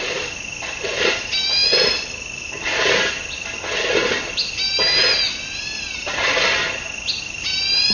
種瓜路, 桃米里 Puli Township - Birds called
Birds called
Zoom H2n MS+ XY
Puli Township, Nantou County, Taiwan, May 2016